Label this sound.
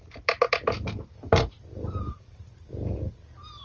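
cat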